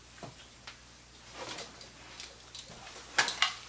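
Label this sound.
movement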